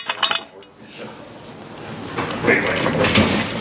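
Metal hardware clinking and scraping as a stainless-steel door-hinge step, its spacers and washers are handled and fitted onto the door hinge, with a couple of sharp clicks near the end.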